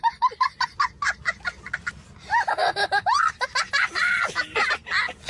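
A young boy laughing hysterically: a fast run of short ha-ha-ha bursts, then longer laughs that slide up and down in pitch.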